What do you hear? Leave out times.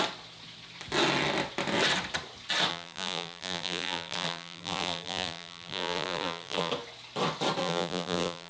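Grey duct tape being pulled off the roll in a series of short ripping pulls, about half a dozen with pauses between, and pressed onto a plastic tote lid.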